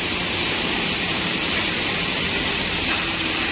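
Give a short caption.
Woodmaster corner-brace cutting saw running with its dust extraction: a steady rushing machine noise, with a couple of faint knocks.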